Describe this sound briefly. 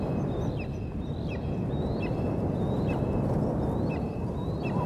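Juvenile black (Verreaux's) eagle begging for food.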